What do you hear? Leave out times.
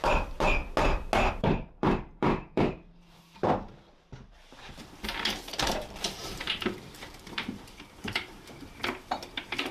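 Hand woodworking.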